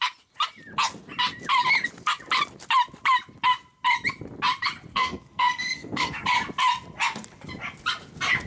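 A small dog barking rapidly and without a break, short sharp yaps coming two to three a second.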